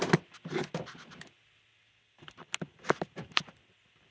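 Handling noise of a camera being picked up and repositioned: a rustling scuffle with knocks, a brief pause, then a run of sharp clicks and knocks.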